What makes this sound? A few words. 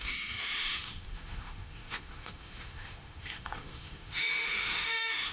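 animal, cast net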